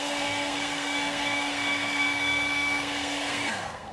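Hair dryer running steadily on high with a constant motor hum and whine, blowing hot air onto the plastic wrist holes of an action figure to soften them; it is switched off near the end and its pitch falls as it winds down.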